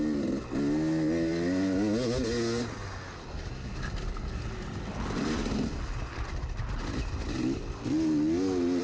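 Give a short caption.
Yamaha YZ250X two-stroke dirt bike engine heard from on the bike while riding. It revs up in repeated rising sweeps, dropping back between gear changes and throttle blips.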